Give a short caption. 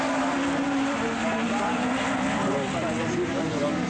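Rallycross race cars running at speed on the track, several engines heard at once from across the circuit, their pitches wavering and overlapping as the cars accelerate and lift.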